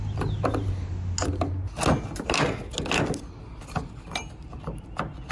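Clicks and knocks of metal and plastic parts being handled as a bowl-ring tie-down assembly is worked out of a pickup bed's stake pocket. There are three louder knocks between about two and three and a half seconds in, then lighter ticks.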